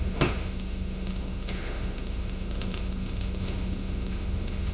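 Semolina-and-wheat-flour pizza base sizzling faintly in a pan on low heat, with scattered small crackles and a sharper click about half a second in, as a spoon spreads sauce over it.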